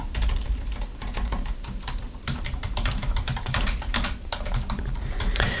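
Typing on a computer keyboard: faint, quick, irregular key clicks over a low steady hum.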